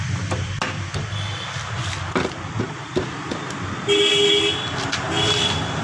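A socket wrench working the bolts of a Vespa scooter's belt-drive cover: a few scattered metal clicks and knocks. About four seconds in, a vehicle horn sounds twice in short toots, the loudest thing here.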